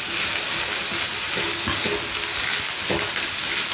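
Sliced carrots and capsicum sizzling in oil in a frying pan while being stirred with a spatula: a steady frying hiss with a few light scrapes and knocks of the spatula against the pan.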